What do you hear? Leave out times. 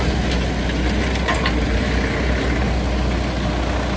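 Diesel engines of a mini excavator and a dump truck running steadily, with scattered sharp knocks and clanks from the machines and the earth they are loading.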